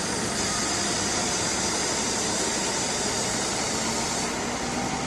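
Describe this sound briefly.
Truck engines of new garbage compactor trucks running as the trucks pull past one after another.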